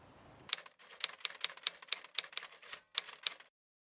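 Typewriter key clicks, a quick, slightly irregular run of sharp taps, several a second, lasting about three seconds.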